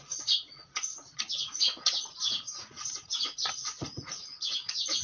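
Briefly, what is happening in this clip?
Close-miked chewing and lip-smacking of a person eating rice and meat by hand, heard as quick runs of wet mouth clicks and smacks that keep coming throughout.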